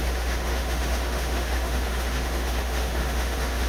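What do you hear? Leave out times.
Kenmore 158.950 zigzag sewing machine running steadily at speed, its motor humming under the fast patter of needle and feed as it sews a decorative stitch from a double-sided pattern cam, the fabric backing up every now and then.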